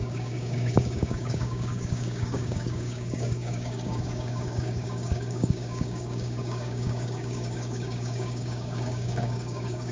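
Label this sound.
background hum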